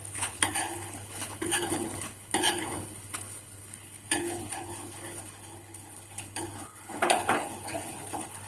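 Knife scraping and tapping along the edge of a crisp dosa on a non-stick tawa, loosening it from the pan in short irregular strokes, over a light sizzle.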